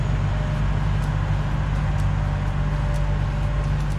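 A vehicle engine idling, a low, even hum with faint light ticks now and then.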